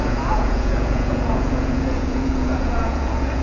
Exeter, Outside Halifax Bank, High Street